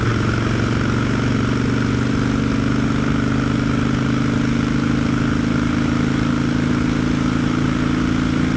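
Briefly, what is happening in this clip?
Motorcycle engine running at a steady, unchanging pitch, with wind noise on the microphone.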